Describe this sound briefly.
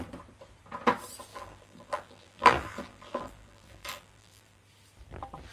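Tools and robot parts handled on a wooden table.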